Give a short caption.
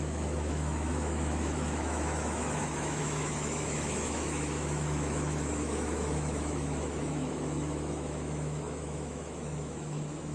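Express train of LHB passenger coaches running past on the track beside the platform.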